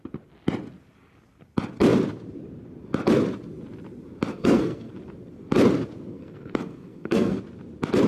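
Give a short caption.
A 49-shot firework cake, TKPM2649 'Grandioznoe Priklyuchenie', firing.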